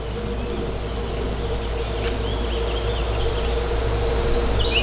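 Small birds chirping: a few faint falling chirps in the middle, then a run of louder, quick falling chirps near the end, over a steady low background rumble and a faint steady hum.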